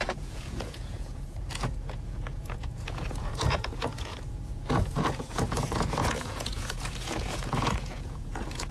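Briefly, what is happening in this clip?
Scattered clicks, knocks and light rattles of hands handling a steering wheel's metal brackets and plastic connectors.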